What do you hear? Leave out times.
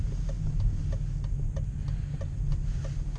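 BMW X5 4.4i's 4.4-litre V8 and road noise inside the cabin while driving, a steady low rumble.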